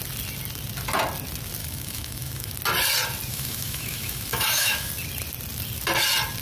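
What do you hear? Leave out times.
Noodles and vegetables sizzling on a Blackstone flat-top griddle, with repeated sharp clacks and scrapes of metal tongs and a spatula on the steel cooktop as the food is tossed.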